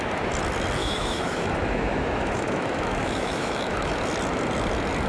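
Spinning fishing reel being cranked, its gears whirring steadily as line is retrieved against a hooked fish that is still fighting.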